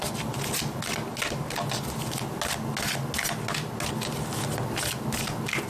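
A deck of oracle cards being shuffled by hand: an uneven run of quick card clicks and flaps, several a second.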